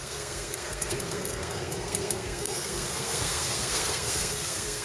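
Boat engine running steadily, with water churning and splashing against the hull and wind buffeting the microphone.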